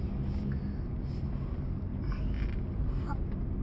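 Steady low rumble of a Proton Saga's engine and tyres, heard from inside the cabin while driving in traffic.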